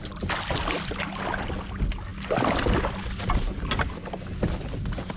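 Water splashing and sloshing against a fishing kayak, with small knocks and rattles on the hull, and a louder splash about two and a half seconds in.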